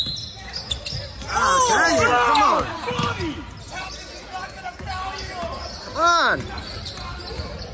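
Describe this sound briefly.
A basketball being dribbled on a hardwood gym floor during play, with voices calling out loudly several times over it.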